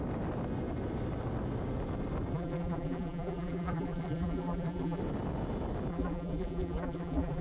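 Piaggio Zip scooter's two-stroke engine, fitted with a 70 cc DR cylinder kit and an Arrow Focus exhaust, running at a steady cruising speed with no revving up or down. Wind noise on the microphone mixes in with the engine.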